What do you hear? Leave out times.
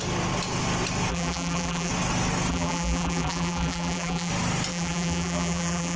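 Steady engine hum with background street noise and faint voices.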